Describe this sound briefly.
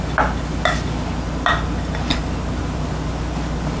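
A metal spoon clinking against a glass mixing bowl while a dry almond-and-sugar mixture is stirred. There are about five sharp clinks, each with a brief glassy ring, spaced irregularly.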